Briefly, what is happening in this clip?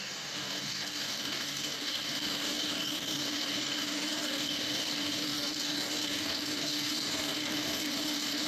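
Lockstitch sewing machine fitted with a P952 gathering foot, stitching and ruffling cloth.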